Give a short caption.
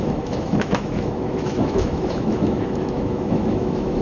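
KiHa 40 diesel railcar under way, heard from inside the car.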